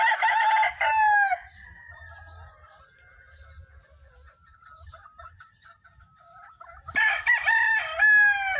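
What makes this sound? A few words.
rooster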